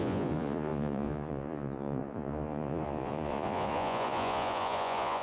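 A loud rushing noise that swells, its pitch rising over the last few seconds, and cuts off suddenly just before the end.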